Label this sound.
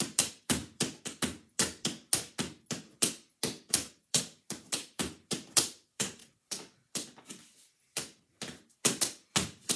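tap shoes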